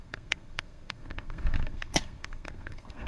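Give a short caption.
A paintball player running on grass with his gear: an irregular run of footfalls, clicks and knocks.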